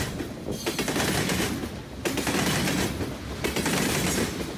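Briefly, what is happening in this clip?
Freight train tank cars and covered hoppers rolling past close by, their steel wheels clattering over the rails and a junction switch in a steady repeating rhythm as each truck passes.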